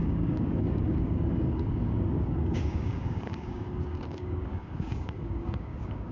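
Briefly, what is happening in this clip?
Electric train on a metre-gauge line heard from inside its front cab while running: a steady rumble of wheels and running gear on the track, with a faint whine that slowly falls in pitch.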